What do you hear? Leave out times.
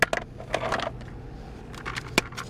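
Clicks and rattles of a plastic fish measuring board being handled as a speckled trout is laid on it to be measured.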